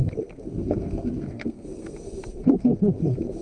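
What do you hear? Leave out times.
Scuba diver breathing through a regulator, heard underwater.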